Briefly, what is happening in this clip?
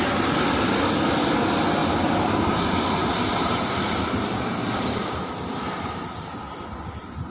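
Batik Air Boeing 737 jetliner passing low overhead on approach with its landing gear down.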